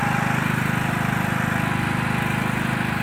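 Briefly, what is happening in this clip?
Riding lawn mower's engine running steadily as the mower drives along.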